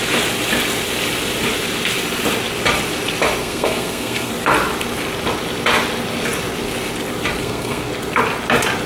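Wooden spoon stirring a thick tomato-sauce chili mixture in a skillet, with irregular soft scrapes and taps against the pan over a faint steady sizzle from the stove.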